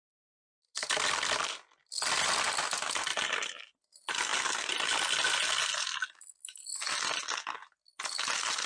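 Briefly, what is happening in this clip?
Small plastic beads poured from a glass jar into a plastic tray: a dense rattling clatter in about seven pours with short pauses between them. The last pour carries a bright, ringing glassy clink.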